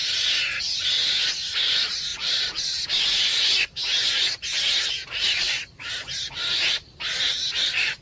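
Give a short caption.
Mongoose calling.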